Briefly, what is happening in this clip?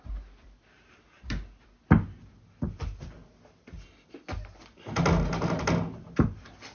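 Small ball being dunked through a mini basketball hoop mounted on a bedroom door: thuds and knocks of the ball on the backboard and rim, with the door banging and rattling in its frame. Single knocks come first.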